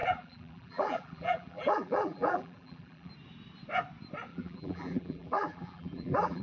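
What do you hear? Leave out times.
Rottweiler barking repeatedly in quick runs of several barks, with short pauses between the runs.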